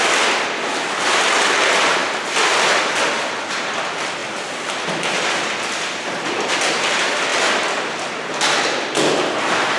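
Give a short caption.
Papers rustling and cardboard document boxes being handled on a table, with repeated thuds and knocks as things are set down and moved.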